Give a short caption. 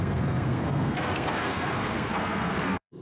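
Chance steel roller coaster train running along its track, a steady rumble.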